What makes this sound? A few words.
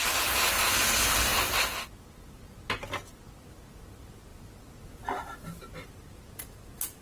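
spray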